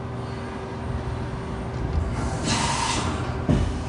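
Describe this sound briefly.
CNC milling machine cutting a metal bracket plate under flood coolant: a steady spindle tone with the noise of the cut.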